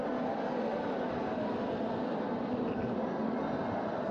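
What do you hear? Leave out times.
A large group of voices reciting a Quran verse together in unison, blending into one continuous sound with no pauses.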